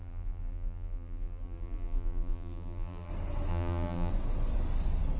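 2013 Audi Q5's 2.0-litre turbocharged four-cylinder engine idling, heard from inside the cabin: a steady low rumble that grows louder about three and a half seconds in. The engine is misfiring, with misfires counting up on cylinder 3.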